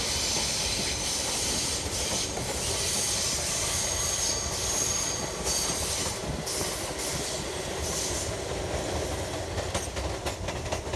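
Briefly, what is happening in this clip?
Elevated subway train heard from inside the car as it leaves a station.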